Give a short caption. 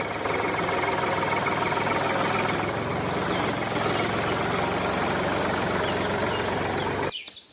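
Tractor engine running steadily with a knocking chug, dubbed over the toy tractor.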